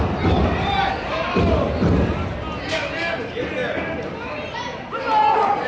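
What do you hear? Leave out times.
Several voices shouting and calling out on a football field as a youth play is run.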